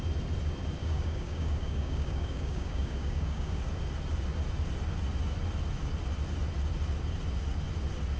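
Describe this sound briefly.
Airbus A320 cockpit noise while taxiing: a steady low rumble of the engines and airframe.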